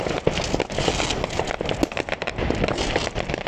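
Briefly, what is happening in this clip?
Many fireworks and firecrackers going off at once across a town: a dense, continuous crackle of overlapping bangs.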